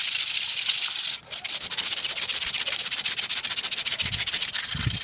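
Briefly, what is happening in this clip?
Sandpaper rubbed by hand back and forth over the rusty steel tubes of an office chair's five-star base, taking off the rust. It makes a steady scratchy hiss, broken by a few brief pauses.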